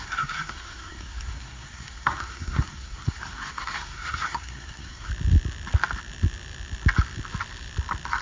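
Glossy pages of a hardcover DVD book being turned and smoothed by hand: irregular soft paper rustles with scattered low thumps of handling.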